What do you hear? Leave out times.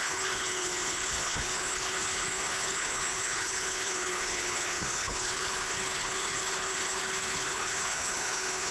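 Corded electric drill running continuously at a near-constant pitch while it drills holes through a plastic barrel lid.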